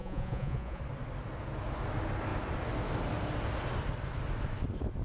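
Boeing 737 jet engines at takeoff power as the airliner climbs away, a steady rushing noise over a low hum that swells to its loudest about three and a half seconds in, then drops off sharply near the end. Wind buffets the microphone throughout.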